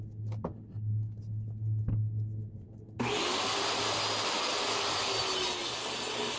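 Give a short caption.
DeWalt jobsite table saw running and ripping a treated pine deck board, taking a blade's width off the edge. There are three long runs of cutting.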